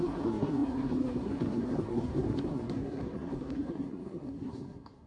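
Large-scale model train running on the track with a steady running noise, which fades away about four and a half seconds in.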